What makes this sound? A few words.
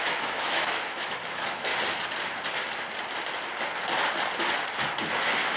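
plastic sheeting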